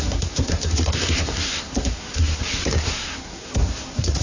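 Computer keyboard typing, quiet, in short runs of keystrokes with brief pauses between.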